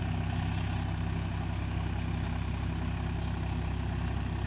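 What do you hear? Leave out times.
Swaraj 744 XT tractor's three-cylinder diesel engine running steadily under load while driving a rotavator through the soil.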